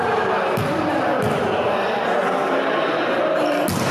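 A volleyball being struck during play in a gym, echoing in the hall: two light smacks about a second in, then a loud smack just before the end. Players' chatter runs underneath.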